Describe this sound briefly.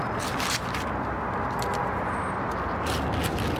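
Steady outdoor traffic noise, with short clicks and rustles scattered through it.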